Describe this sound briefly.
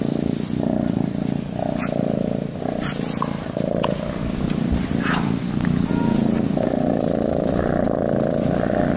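Domestic cat purring continuously, a low, pulsing rumble.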